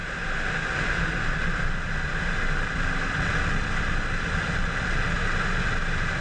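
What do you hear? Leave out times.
Chevrolet Camaro 1LE at speed on a road course: engine running hard under a dense, steady rush of road and wind noise.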